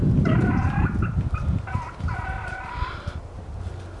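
Merriam's wild turkey gobbling twice, each gobble about a second long, over a low rumble that fades away.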